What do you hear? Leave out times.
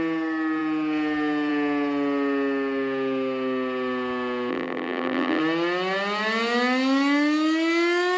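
E57 electromechanical civil-defence siren sounding a test alarm. Its tone first falls as it coasts down.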